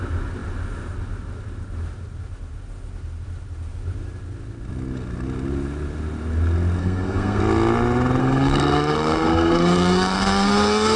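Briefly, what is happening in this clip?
BMW E36 M3 straight-six exhaust heard at the tailpipes.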